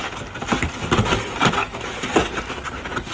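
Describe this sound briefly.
Close-up eating sounds: pizza being chewed.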